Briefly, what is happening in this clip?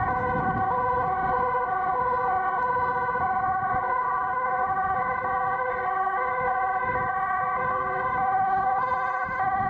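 Sirens of two Dutch ambulances on an urgent run, loud and alternating between two pitches, overlapping each other.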